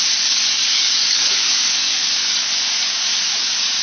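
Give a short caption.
HIGHTEX S701 hot-air welding machine's blower giving a steady hiss of hot air over a low motor hum.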